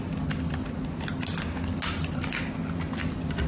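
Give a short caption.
Scissors snipping at plastic blister packaging: scattered small clicks and crinkles.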